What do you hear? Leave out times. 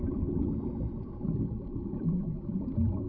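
Muffled underwater sound through a GoPro housing: a scuba diver's regulator breathing and exhaled bubbles gurgling.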